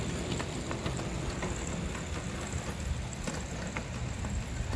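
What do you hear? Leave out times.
Ride-on scale diesel-outline locomotive running along the track, a steady low rumble with scattered sharp clicks of its wheels on the rails.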